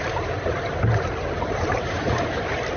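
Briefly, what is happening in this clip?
Water lapping and splashing along a sailboat's hull as it moves through light chop.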